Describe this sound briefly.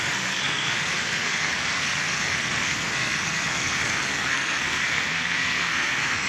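Steady rain and wet-road traffic: a continuous hiss of rain and tyres on a wet street.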